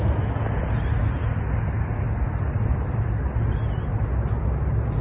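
Outdoor ambience: a steady low rumble with hiss, and two brief high chirps from a small bird, about three and five seconds in.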